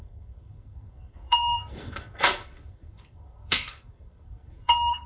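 A phone shot-timer app gives a short start beep, then come two rustles of the draw and a single sharp dry-fire click from the pistol's trigger breaking on an empty chamber about two seconds after the beep. A second timer beep follows, and a sharp knock comes right at the end.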